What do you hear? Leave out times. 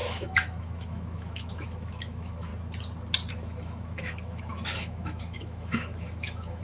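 Close-miked wet eating sounds of saucy chicken feet being bitten and sucked: scattered smacks, slurps and short clicks of chewing, over a steady low hum.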